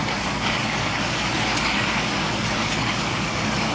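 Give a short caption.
Steady background noise: an even low rumble with hiss, unchanging throughout.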